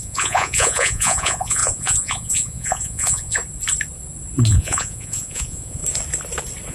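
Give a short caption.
Small irregular splashes and trickling water as a fishing bait is worked along the surface of a shallow ditch.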